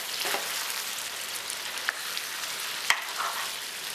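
Chicken pieces sizzling in a non-stick pan as they are stirred with a spatula, with a steady frying hiss under a few sharp knocks of the spatula against the pan, the loudest a little after three seconds in.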